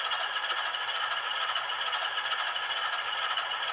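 Small speaker of an HO-scale DCC sound decoder playing a steady locomotive running sound, thin and hissy, with little low end.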